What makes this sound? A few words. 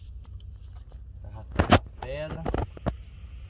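voice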